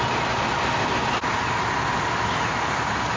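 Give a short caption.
Steady, loud engine and traffic noise, with a constant low hum and a thin steady whine over it.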